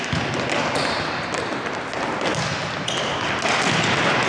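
Futsal ball being headed, kicked and bouncing on the indoor court, a string of short thuds and taps that echo around a large hall, with players' footsteps on the court.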